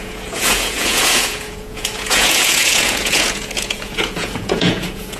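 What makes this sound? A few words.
plastic bag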